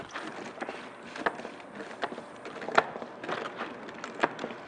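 Plastic plunger of a sangria pitcher worked up and down through its lid, giving irregular plastic clicks and knocks.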